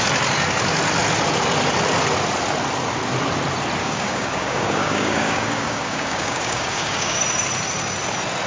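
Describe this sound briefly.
A procession of trikes and motorcycles riding slowly past one after another, their engines running at low speed. The engine noise overlaps continuously and swells and fades gently as each machine goes by.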